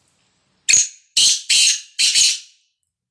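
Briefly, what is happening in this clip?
Caged male black francolin calling.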